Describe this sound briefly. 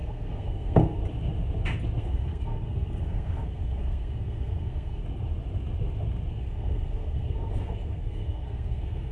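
Passenger train rolling along the rails, heard from inside the carriage.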